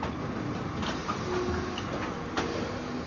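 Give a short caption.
Automated firewood processing line running, with conveyors feeding logs to a saw that cuts them to length. The machine noise is steady.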